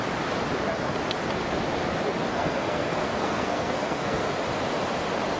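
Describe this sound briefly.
Steady rush of surf breaking and washing up a sandy beach.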